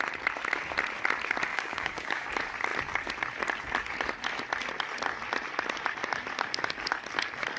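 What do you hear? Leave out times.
A cinema audience applauding steadily, a dense sustained clapping from many hands, welcoming guests onto the stage.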